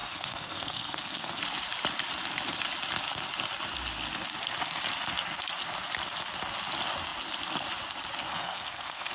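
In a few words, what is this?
frying oil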